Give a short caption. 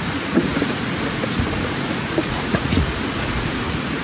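Goat kids' hooves tapping and knocking on wooden logs as they walk and hop along them: a few soft, scattered knocks.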